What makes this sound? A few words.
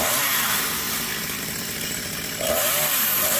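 chainsaw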